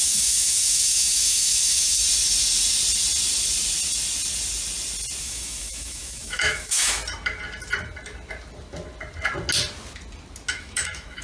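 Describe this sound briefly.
Bal-Trol pneumatic balancer venting compressed air with a steady high hiss as it lowers a 75 lb load.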